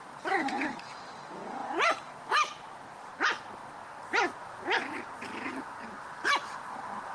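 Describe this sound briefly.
Toy poodle puppies play-fighting, growling and yapping.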